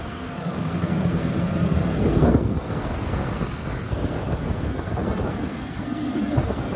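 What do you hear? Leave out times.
Ravo 540 STH street sweeper's engine idling steadily.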